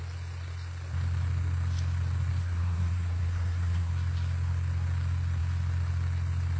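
Steady low hum that gets louder a little over a second in, then holds level.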